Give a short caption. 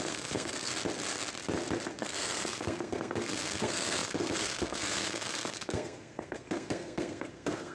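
Fireworks going off: bang after bang from aerial shells bursting.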